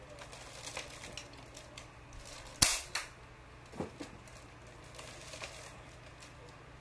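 Home-built LEGO blaster firing once about two and a half seconds in: a sharp snap, followed at once by a softer knock. Light plastic clicks and rattles from the bricks being handled and loaded come before and after.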